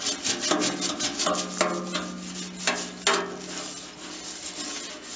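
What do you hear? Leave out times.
Hand scrubbing on the garden tractor's bodywork with cleaner: rapid, repeated back-and-forth rubbing strokes that go on without a break.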